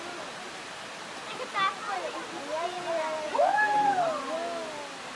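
Zoo visitors' voices chattering over a steady rushing background noise. One voice rises and falls loudly about three seconds in.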